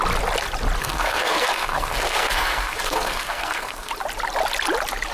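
Shallow lagoon water splashing and sloshing around a person wading waist-deep, with small drips and clicks, heaviest about two seconds in.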